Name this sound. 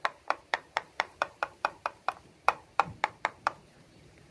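mixer jar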